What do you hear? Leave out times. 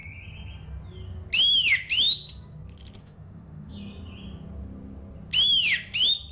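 Orange-headed thrush singing.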